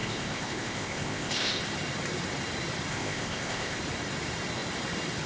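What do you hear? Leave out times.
Belt and roller conveyors running steadily, a continuous mechanical rumble with a faint steady high whine and a few short knocks as cartons ride over the rollers.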